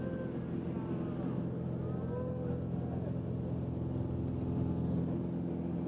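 Small propeller plane's engine droning steadily, heard from inside the cabin, with a few higher gliding calls over it.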